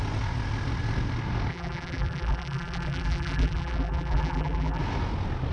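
Motorcycle engine running steadily while riding at an even speed, a low hum with wind and road noise over it.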